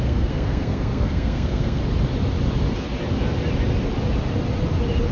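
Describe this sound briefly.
Busy city street ambience: a steady low rumble of traffic with indistinct voices.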